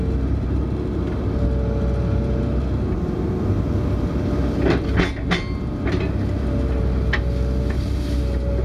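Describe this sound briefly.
Kobelco SK160 excavator's diesel engine running steadily, heard from inside the cab, with a hydraulic whine that comes and goes as the boom and bucket move.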